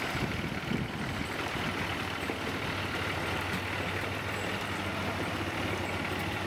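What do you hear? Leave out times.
Semi-truck diesel engine running steadily under load while slowly pulling a heavy trailer, with a couple of brief faint squeaks.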